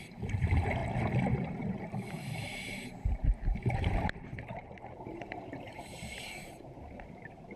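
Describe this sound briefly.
Scuba breathing through a regulator underwater.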